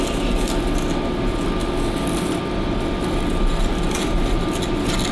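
Brittle glazed clay pieces being lifted and set down on a table by hand, with a few faint scrapes and crackles over a steady low hum.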